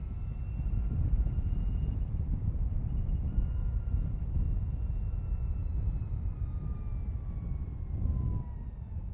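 Energica Eva Ribelle RS electric motorcycle running at speed, its electric motor whining over heavy wind rumble. The whine rises slightly at first, holds, then falls in pitch toward the end as the bike slows.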